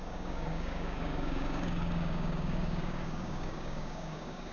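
A steady motor hum that swells to its loudest about two seconds in and then fades back down.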